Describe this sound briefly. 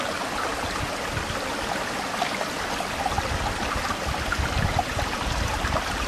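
Shallow stream at the source of the Baias river, trickling and babbling steadily over limestone rocks.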